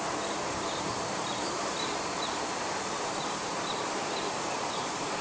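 Steady outdoor background hiss with a small bird chirping again and again, short high chirps about every half second.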